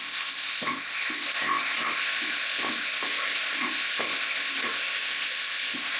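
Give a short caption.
Cashew nuts, almonds and raisins frying in ghee in a nonstick pan.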